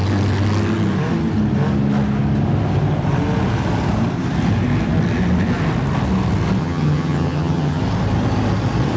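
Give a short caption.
Demolition derby cars' engines revving hard together, their pitch rising and falling as they accelerate and ram, with occasional crunches of car bodies colliding.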